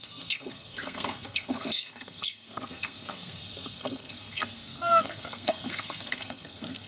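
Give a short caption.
Water splashing and sloshing in a plastic tub as a baby monkey is washed by hand, with many short splashes.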